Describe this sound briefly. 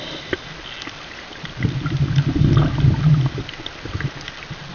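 Scuba diver breathing through a regulator, heard underwater.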